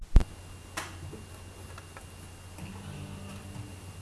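A loud low thump, then a sharp click and a few fainter clicks with faint low tones: handling noise from an acoustic guitar and microphone as the guitarist settles in.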